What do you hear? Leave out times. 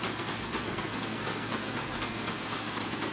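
Fordson tractor engine running steadily under load while it draws a trailed combine harvester, whose cutting and threshing works clatter continuously as it harvests wheat.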